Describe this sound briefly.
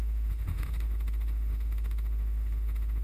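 Suzuki Burgman 650 scooter cruising at a steady speed, its engine drone mostly buried under a constant deep wind rumble on the microphone.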